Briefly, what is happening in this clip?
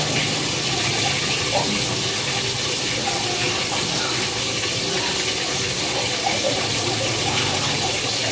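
Steady rushing background noise with a low hum underneath and no distinct events.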